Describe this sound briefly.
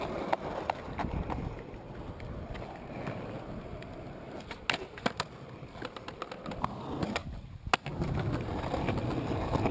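Skateboard wheels rolling over rough concrete, with sharp clacks from the tail popping and the board landing during flatground tricks.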